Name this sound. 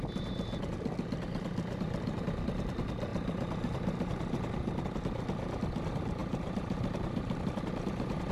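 outboard motor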